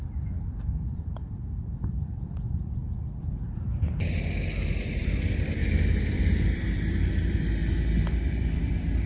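Steady low outdoor rumble with no voices, turning brighter and hissier all at once about halfway through; a few faint light ticks in the first half.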